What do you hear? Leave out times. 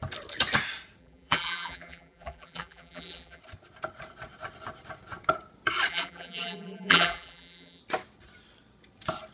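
Large kitchen knife chopping onion, garlic and spring onions on a wooden cutting board: irregular sharp knocks of the blade on the board, with a couple of longer scraping sounds.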